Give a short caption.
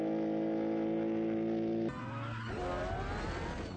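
Race car engines from film soundtracks.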